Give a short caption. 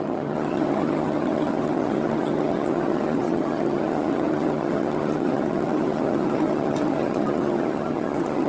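Steady cabin noise inside a Boeing 737 at cruise, heard from a window seat beside the wing: an even rush of airflow and engine sound through the fuselage.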